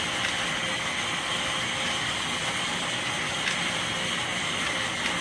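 HO scale model freight cars rolling along the track, a steady rolling hiss from metal wheels on rail with a few faint clicks.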